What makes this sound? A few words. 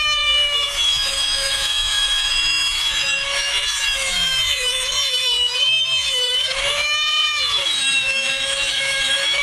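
rotary tool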